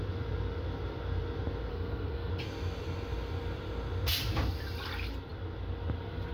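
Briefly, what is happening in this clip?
Toilet in a Long Island Rail Road M7 railcar restroom flushing.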